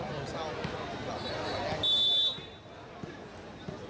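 A referee's whistle gives one short, high blast about two seconds in, the loudest sound here, over voices and chatter from the crowd.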